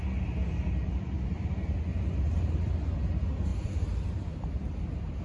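Freight train cars rolling past, a steady low rumble of wheels on the rails.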